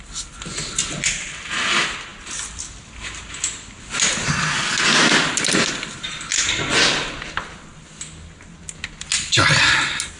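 A few sharp metallic clicks and knocks of a hand wrench being worked on the pump-injector clamp bolts of a TDI cylinder head.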